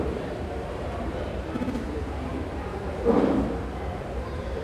Ambience interior museum cafe
Interior of museum cafe with distant background voices and closer chair scrapes.
Ambience, background, environment, interior, museum, vox